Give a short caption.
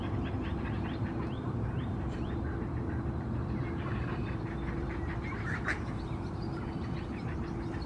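A steady engine hum in the background.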